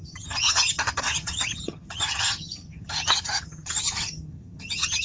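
One-month-old lovebird chicks giving repeated raspy, high-pitched begging calls, short bursts about once a second, the sound of chicks being fed.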